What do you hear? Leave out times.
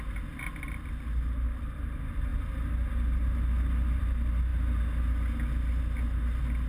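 Wind rushing over a wing-mounted action camera in hang glider flight: a heavy, low buffeting rumble that swells and eases in long gusts, with faint scattered ticks over it.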